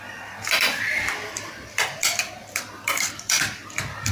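Metal spoon stirring a wet mix of chopped vegetables and mayonnaise in a small steel bowl, with irregular clinks and short scrapes of the spoon against the bowl.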